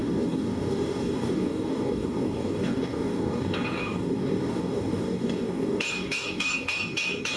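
Ball-peen hammer striking hot steel on an anvil: a few scattered blows, then a quick run of about ten ringing strikes at roughly four a second. Underneath is the steady roar of a gas forge, which drops away near the end.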